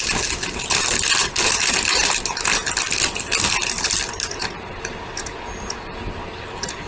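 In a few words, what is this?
plastic bag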